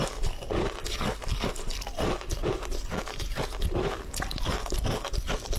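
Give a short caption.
A block of frozen shaved ice being bitten and chewed: many crisp crunches and crackles in quick succession.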